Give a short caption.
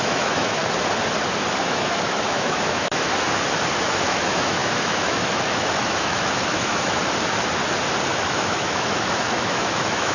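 Roaring River white water rushing over boulders at a waterfall: a loud, steady roar of falling and splashing water.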